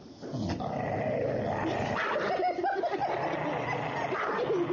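A dog growling, starting just under half a second in, breaking into higher-pitched wavering yips and whines through the middle.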